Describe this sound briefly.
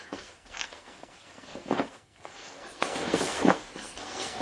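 Air hissing steadily out of the valve of a Sea to Summit Ultralight Deluxe inflatable pillow as it is squeezed to deflate it, with a faint whistle in the rush of air.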